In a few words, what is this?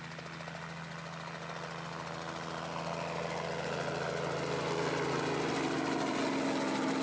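helicopter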